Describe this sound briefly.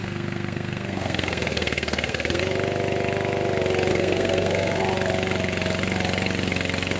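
Vigorun remote-control tracked mower's petrol engine running steadily as it mows long grass. Its pitch dips and recovers several times.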